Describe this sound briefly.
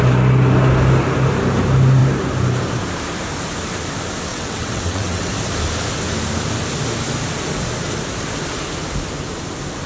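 Steady outdoor background noise.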